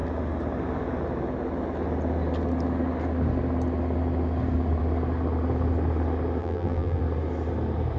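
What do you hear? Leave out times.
Helicopter flying overhead.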